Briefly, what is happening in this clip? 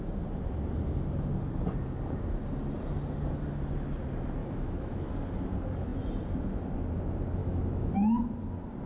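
Steady hum of city street traffic.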